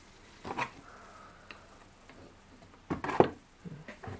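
Handling noise: a few short knocks and clicks against quiet room tone, the loudest about three seconds in.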